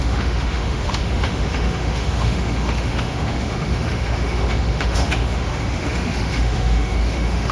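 An American bulldog puppy and a Rottweiler puppy eating from plastic bowls: scattered small crunches and clicks over a steady low background rumble.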